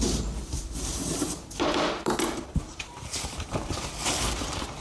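Irregular dry rustling and scraping with scattered light taps and ticks: colored sand being worked by hand on sticker paper during a sand painting.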